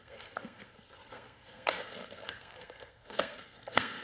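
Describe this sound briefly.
Brown paper gift bag and plastic toy packaging rustling and crinkling as gifts are pulled out of the bag by hand, in several short bursts.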